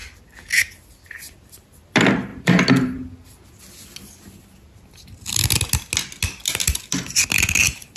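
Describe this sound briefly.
Knife blade scraping a powdery white bar in short, dry rasping strokes, shaving off dust and flakes. The strokes come in small groups with pauses between them.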